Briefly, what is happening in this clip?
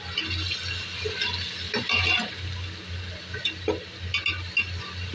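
Beef masala sizzling in hot oil in a metal pot, fried until the oil separates, while a steel spoon stirs it and scrapes and clinks against the pot.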